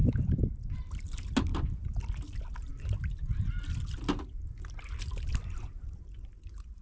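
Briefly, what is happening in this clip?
Water being poured and splashed over a steady low rumble.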